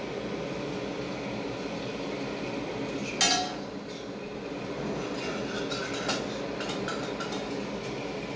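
A sharp, ringing clink of metal kitchen tongs against a ceramic serving plate about three and a half seconds in, followed by a few lighter clinks of kitchenware, over a steady background hum.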